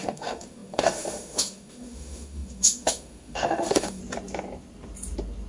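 Irregular clicks and scrapes of a screwdriver driving a Phillips screw into the plastic base of a Black & Decker coffee maker, with the plastic housing being handled.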